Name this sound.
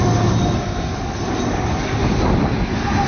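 locomotive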